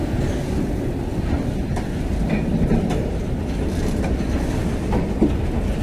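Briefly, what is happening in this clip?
Freight train of petroleum tank wagons rolling past close by: a steady low rumble of steel wheels on the rails, with a few faint clicks.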